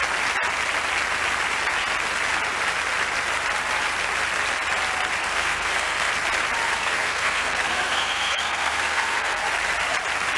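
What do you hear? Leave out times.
Large theatre audience applauding, a dense, steady clapping that holds at an even level.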